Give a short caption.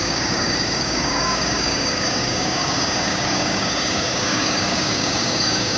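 Steady, even background noise with a faint hum underneath and no distinct events.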